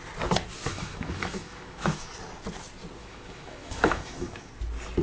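Sheets of paper being handled and shuffled on a desk: a series of short, soft rustles and taps, the strongest a little past three and a half seconds in.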